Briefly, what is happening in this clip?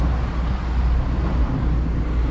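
Mazda MX-5 Miata engine running steadily while driving, mixed with tyre and wind noise heard from the driver's seat with the roof down.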